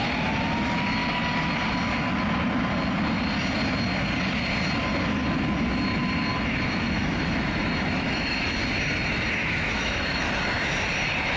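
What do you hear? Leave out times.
Jet airliner engines running steadily with a loud, even noise.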